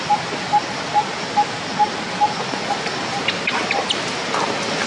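A bird repeating a short, even note a little over twice a second, fading out after about three seconds, then a few brief higher chirps, over a steady outdoor hiss.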